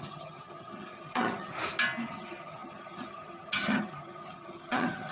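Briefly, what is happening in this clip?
A long-handled metal ladle stirring dried red chillies in hot oil in a large metal pot: about ten clinks and scrapes against the pot at irregular intervals, each ringing briefly, over a steady sizzle of frying.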